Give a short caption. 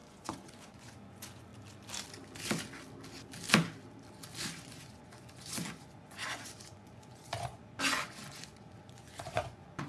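Fresh cabbage leaves being torn and pulled off the head: irregular crisp tearing and crunching, with sharp knocks on the cutting board.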